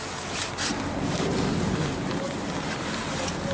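Stock scissor jack being cranked up by its rod handle, giving faint scrapes and clicks, over a low hum that grows a little louder about half a second in.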